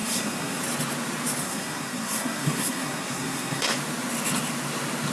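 Pencil scratching on paper in a series of short strokes as small legs are drawn, with one brief louder tap a little past the middle, over a faint steady low hum.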